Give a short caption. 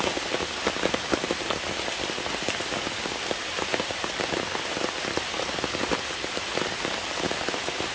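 Heavy rain falling steadily, a continuous hiss dotted with many individual drop hits.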